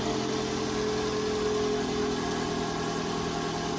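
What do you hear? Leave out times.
Toyota 2AZ-FE 2.4-litre four-cylinder engine idling steadily.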